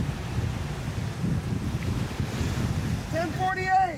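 Wind buffeting the microphone over breaking surf, a steady low rumble. Near the end a person shouts out once, briefly.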